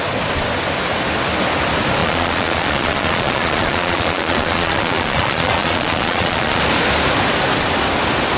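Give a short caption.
A fast mountain stream rushing over rocks and under a log footbridge: a loud, steady rush of whitewater.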